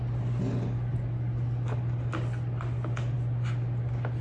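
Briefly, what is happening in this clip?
Metal spoon clicking and scraping against a plastic container while shredded pork is spooned out and served, about a dozen light clicks at uneven intervals.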